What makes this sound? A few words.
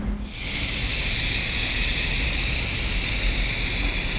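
wind-up toy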